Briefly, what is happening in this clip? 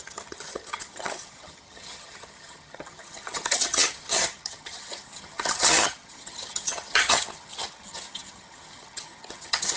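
Cardboard backing being ripped and peeled off a plastic blister pack of small toys: irregular tearing and crinkling of card and plastic.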